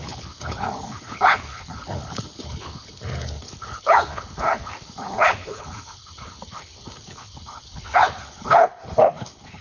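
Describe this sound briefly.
Bully-breed dog barking over and over in short, sharp, irregular bursts, worked up by a toy held above it.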